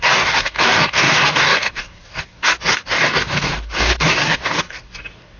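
A hand rummaging through a plastic tub of loose Lego bricks: the plastic pieces clatter and scrape against each other and the tub in several bursts, stopping about a second before the end.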